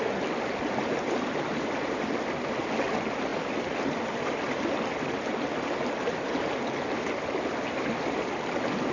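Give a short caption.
Shallow mountain stream rushing and gurgling over stones, a steady, even rush of water.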